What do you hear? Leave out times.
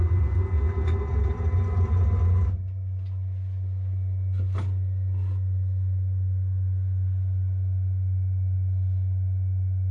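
6040 CNC router's spindle driving a 3 mm endmill through 304 stainless steel on a finishing pass.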